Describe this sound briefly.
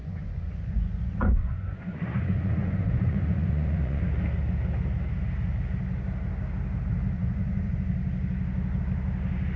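Jeep Gladiator Rubicon's V6 engine idling steadily.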